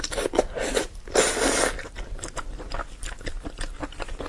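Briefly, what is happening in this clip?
Close-miked biting and chewing of browned, roasted meat rolls: a steady stream of wet, crackly mouth sounds.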